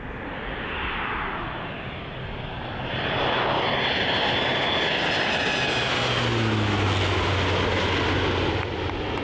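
Crop-duster airplane making a low pass overhead: its engine and propeller noise grows louder, peaks in the middle, and drops in pitch as the plane goes by.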